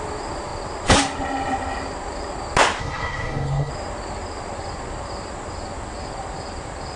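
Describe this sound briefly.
Consumer firework mortar going off from its tube.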